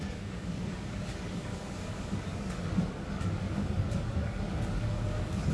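Interior of a moving tram: the steady low rumble of the car running, with a faint whine from the drive slowly rising in pitch in the second half and a single knock about three seconds in.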